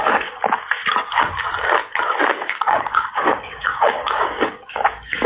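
Ice coated in matcha milk powder being crunched and chewed in the mouth: an irregular run of sharp crunches, several a second, with a brief lull near the end.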